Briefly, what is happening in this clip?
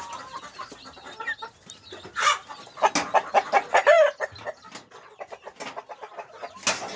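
A flock of chickens clucking and calling, many overlapping short calls throughout, with a few sharp knocks now and then.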